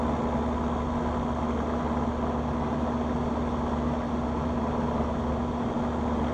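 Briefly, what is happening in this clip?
Rooftop packaged air-conditioning unit starting up with both cooling stages jumpered on at the control board.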